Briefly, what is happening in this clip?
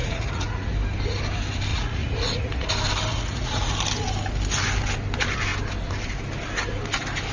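Sandwich toasting on a flat tawa with a faint sizzle, while a table knife scrapes and taps against the griddle as it presses the sandwich.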